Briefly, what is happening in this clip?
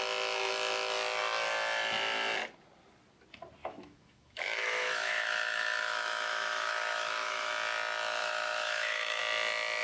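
Corded electric pet clipper running with a steady hum as it shaves a small dog's coat.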